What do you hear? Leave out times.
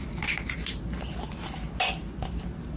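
Biting and chewing of jelly candies, many short mouth clicks over a low steady hum.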